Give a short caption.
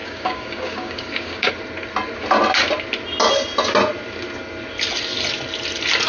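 Kitchen tap running into a red plastic bowl as green chillies are rinsed by hand, with knocks and clatters as the bowl, colander and chillies are handled.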